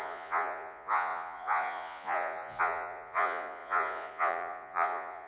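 A protection-trained dog barking steadily in a fast, even rhythm, about two barks a second.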